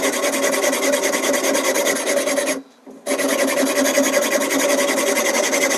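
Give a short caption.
Diamond whetstone on a Ruixin Pro RX 008 guided sharpener scraping steadily back and forth along a steak knife's steel edge.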